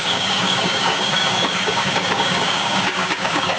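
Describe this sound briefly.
Cordless drill driving a step drill bit through a stainless-steel sink deck, metal cutting.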